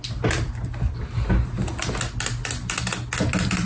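Wind-up clockwork toy chick running, its spring mechanism and hopping feet making a rapid clicking clatter, several clicks a second from about one and a half seconds in.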